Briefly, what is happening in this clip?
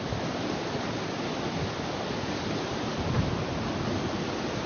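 Fast river rushing over rocks below the bridge, a steady hiss of running water, with a few low thumps scattered through it.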